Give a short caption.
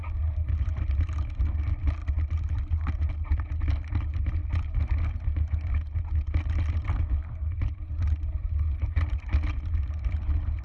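Mountain bike descending a rocky trail: a steady stream of rattles, clatters and knocks as the tyres and frame go over stones and loose rock, under a heavy rumble of wind buffeting the microphone.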